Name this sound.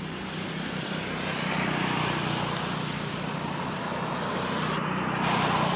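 vehicle engine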